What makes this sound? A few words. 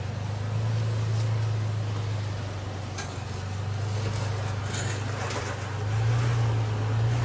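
SUV engine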